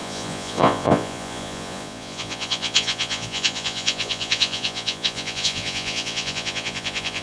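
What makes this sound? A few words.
pipe cutter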